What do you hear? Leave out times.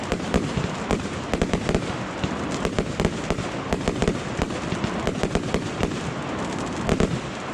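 Aerial fireworks going off.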